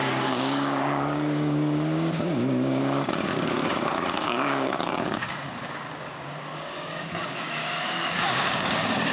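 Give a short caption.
Mitsubishi Lancer Evolution rally car's turbocharged four-cylinder engine revving hard, its pitch climbing and dropping with each gear change and lift as it drives past. The sound jumps abruptly a few times between passes.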